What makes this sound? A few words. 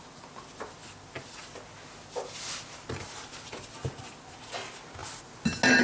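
rolling pin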